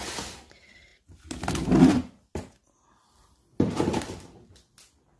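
Kitchen drawers sliding open and shut: three sliding sounds with a short knock between them, the loudest about one and a half seconds in.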